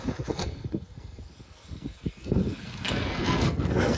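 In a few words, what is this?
RC truck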